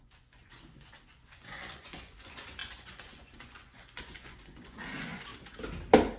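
A litter of small puppies playing and scuffling on a hardwood floor, with one sudden, sharp loud sound near the end.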